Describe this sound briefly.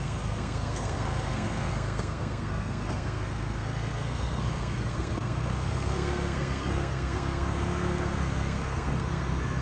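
Street traffic: motor scooters running and passing close by over a continuous low rumble of traffic.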